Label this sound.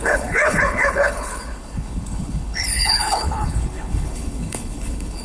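dog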